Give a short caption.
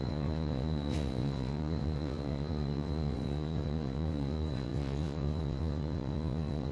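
Inside a First Hill Streetcar tram running along its track: a steady rumble of wheels and drive, with a thin constant high whine.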